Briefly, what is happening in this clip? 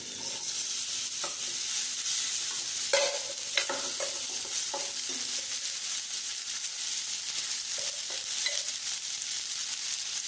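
Cooked rice tipped into a hot kadai of oil-fried mustard, dals and curry leaves and stirred in with a steel slotted spoon.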